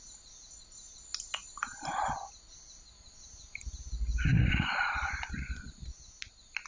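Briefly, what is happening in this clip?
Close-miked mouth sounds from a voice actor: wet licking noises and breathy sighs in irregular bursts.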